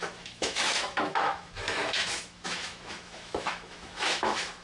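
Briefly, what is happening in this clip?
Cut lengths of 2x4 lumber being handled and set down, knocking and clattering in a run of irregular wooden knocks.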